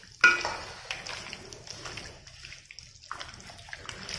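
Wet squelching and squishing of a bare hand kneading yogurt into masala-coated chicken pieces in a pan, with one loud squelch about half a second in and softer irregular squishes after.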